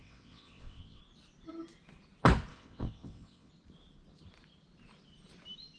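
Birds singing in a hedge-lined woodland, a scatter of chirps, with a single sharp knock about two seconds in and a softer one just after.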